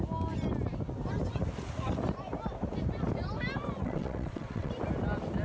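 Wind buffeting the phone's microphone in a steady low rumble over beach surf, with voices breaking in now and then.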